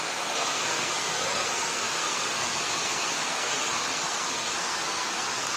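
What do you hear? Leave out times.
Heavy rain falling on trees, a steady rushing hiss with no let-up.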